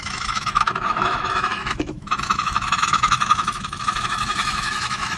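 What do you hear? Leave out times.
Felt-tip marker scratching back and forth across paper as an area is coloured in. The strokes run almost without a break, with short pauses where the pen lifts.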